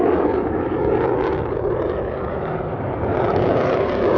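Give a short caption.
F-22 Raptor's twin F119 afterburning turbofans in afterburner during a demo pass.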